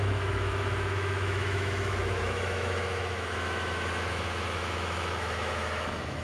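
Yanmar inboard marine diesel engine of a Tobiuo 32 boat running steadily at around 2,000 rpm.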